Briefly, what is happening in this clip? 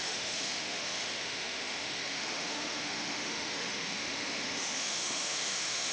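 StrojCAD D9 twin-blade circular sawmill running and sawing a spruce log as the carriage feeds it through the blades.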